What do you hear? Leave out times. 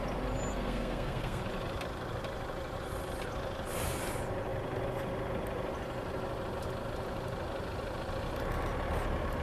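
Steady idling engine hum with a constant drone.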